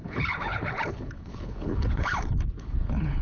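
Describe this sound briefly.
Fishing line squealing on a spinning rod in repeated bursts, each a wavering, whining tone, as the reel is cranked in pulls while fighting a fish. Wind and water rumble underneath.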